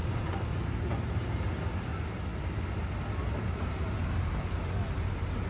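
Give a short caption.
Diesel engines of heavy earthmoving machinery, an excavator and dump trucks, running with a steady low rumble.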